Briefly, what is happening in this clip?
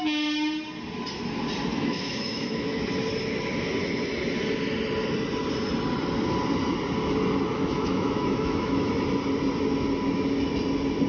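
A double-decker express train hauled by an electric locomotive passes close by, with a steady rolling rumble of wheels on rail.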